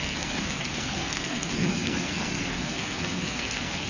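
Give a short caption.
Heavy rain pouring steadily.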